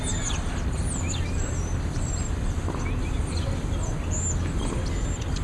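Small birds chirping with many short up-and-down calls, over a steady low rumble.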